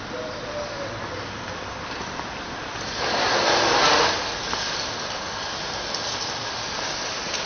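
Steady rumble of street traffic, with a faint gliding whine near the start and a loud rushing hiss lasting about a second, around three and a half seconds in.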